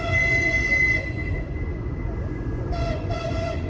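TEP70BS diesel passenger locomotive sounding its horn as it approaches: one long blast of about a second, then two short blasts near the end, over a low steady rumble.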